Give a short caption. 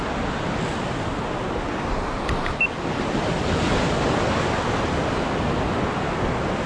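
Ocean surf breaking and washing over shoreline rocks in a steady rush, with wind rumbling on the microphone.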